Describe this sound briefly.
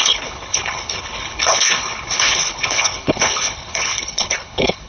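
Dry spaghetti strands clicking and rattling against the pot's rim in short bursts as they settle into boiling water, over a faint steady hiss.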